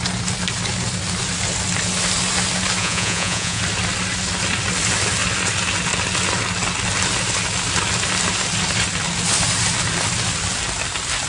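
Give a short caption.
Marinated fish pieces sizzling and crackling in a wire grill basket over hot charcoal, a steady hiss with scattered pops.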